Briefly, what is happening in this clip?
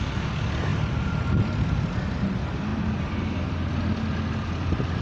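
A steady low engine hum, as of a motor or vehicle running.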